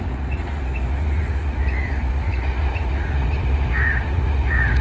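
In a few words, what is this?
crow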